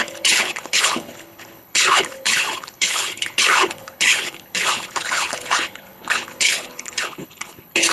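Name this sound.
wok spatula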